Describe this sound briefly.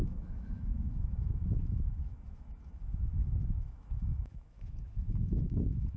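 A pony walking on a lunge circle on grass, its hoofbeats soft and irregular, under a continuous loud low rumble.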